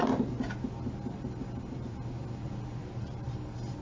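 A short knock about a tenth of a second in, as a small plastic liquid-glue bottle is set down on a tabletop, then quiet room tone with a faint low hum.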